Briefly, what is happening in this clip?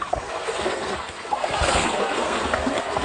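Muddy stream water rushing and splashing around a bicycle's front wheel as it goes through a shallow, flooded trail crossing.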